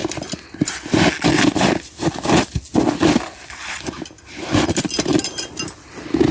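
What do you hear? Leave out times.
Light metallic jingling and clinking from a steel coyote power ram and snare cable being handled, with irregular boot shuffles in snow.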